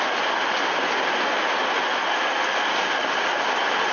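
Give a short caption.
TransPennine Express Class 185 diesel multiple unit moving slowly along the platform: its diesel engines running steadily, with wheels rumbling and clicking over the rails.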